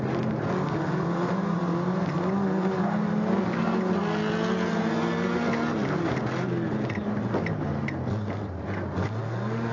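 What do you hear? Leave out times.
Stock car engine heard from inside the cockpit, revving up and dropping back over and over as the driver accelerates and lifts off, with a few short knocks from the car.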